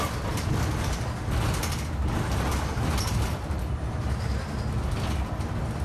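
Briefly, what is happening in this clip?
New Flyer Xcelsior XD60 articulated diesel bus on the move: a steady low engine and road rumble, with occasional knocks and rattles.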